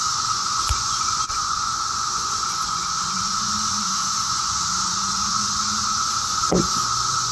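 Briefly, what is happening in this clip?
Steady drone of cicadas, broken by a few sharp knocks.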